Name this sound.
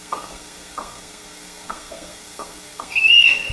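vocal tic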